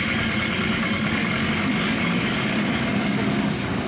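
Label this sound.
van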